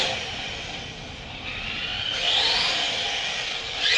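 LaTrax Rally 1/18-scale electric RC car's motor whining as it speeds across a hardwood floor, the pitch rising and falling with the throttle. It is loudest about four seconds in as the car passes close by.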